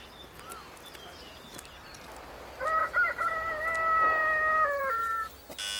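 A rooster crows once, a long call of about two and a half seconds that drops in pitch at its end. Near the end a gate's electric doorbell buzzer sounds twice in short, flat buzzes.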